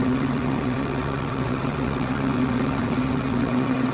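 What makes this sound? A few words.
truck engine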